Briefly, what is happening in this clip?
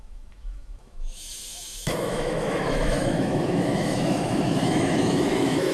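Butane blow torch on a gas canister lighting charcoal briquettes.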